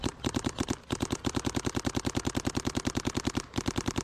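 Paintball marker firing rapid strings of shots, about ten a second, with two brief pauses between strings.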